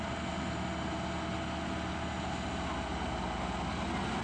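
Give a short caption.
Dump truck's diesel engine running steadily while the hydraulic hoist raises the bed to tip a load of sand.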